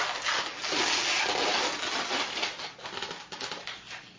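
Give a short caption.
Inflated orange latex twisting balloons rubbing against each other and the hands as they are twisted and pinched into segments, an irregular run of scratchy rubbing noises.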